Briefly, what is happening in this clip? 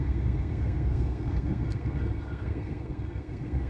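Diesel engines of heavy trucks and cranes running steadily.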